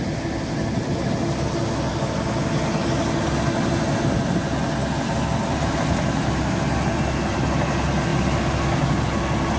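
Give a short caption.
Tractor engine and a tractor-driven United straw reaper (bhusa machine) running together at a steady pace as it picks up and chops wheat stubble into straw: an even, continuous mechanical hum with a constant tone.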